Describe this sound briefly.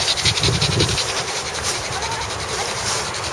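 Small long-haired dog panting quickly and rhythmically after running on grass.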